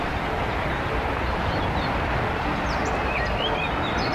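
Four-engined Airbus A380 on landing approach with its gear down: steady jet engine noise. A few birds chirp faintly about two and a half to three and a half seconds in.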